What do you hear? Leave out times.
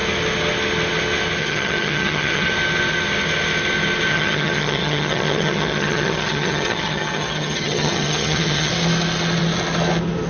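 Grizzly G0513 bandsaw with a carbide resaw blade cutting through a hickory board on edge, a steady cutting noise over the running saw.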